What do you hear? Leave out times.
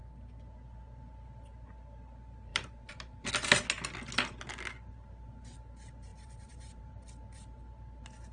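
Clicks and crackling scratches as a Samsung Galaxy A21s LCD panel is pried and peeled off the adhesive in its frame.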